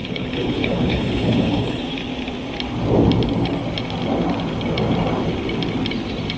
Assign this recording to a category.
Soundscapes > Nature